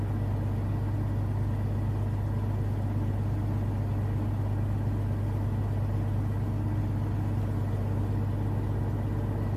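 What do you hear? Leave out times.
Zlín 42 light aircraft's piston engine running steadily, an unchanging drone.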